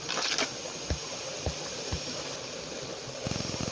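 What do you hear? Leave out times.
Steady hiss of flowing river water.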